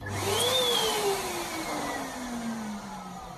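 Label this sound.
air pump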